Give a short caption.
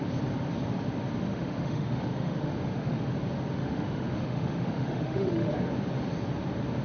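Steady low hum of room noise in a meeting hall, with no one speaking.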